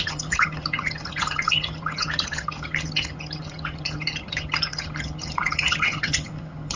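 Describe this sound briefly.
Fingertips pressing and poking a water-filled paper-and-tape craft pool, making quick, irregular wet clicks, pops and drip sounds.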